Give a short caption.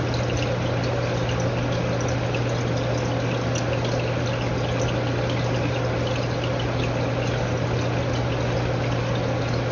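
Aquarium pump and filter running with a faint steady hum, and light dripping and trickling water.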